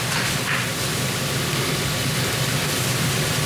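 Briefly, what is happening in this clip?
Steady hiss of a courtroom microphone feed with a low electrical hum, and a few faint clicks or knocks.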